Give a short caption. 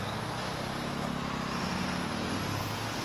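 Vespa GTS 250 scooter's single-cylinder four-stroke engine running in city traffic, mixed with steady wind and road noise on the camera microphone and the sound of surrounding cars and a bus.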